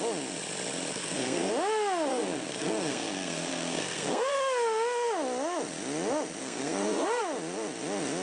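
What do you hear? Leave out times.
Pneumatic die grinder with a tapered bit grinding out an aluminium intake manifold port. Its whine rises and falls in pitch again and again as the tool bogs under downward pressure and spins back up, holding steadier for a couple of short stretches.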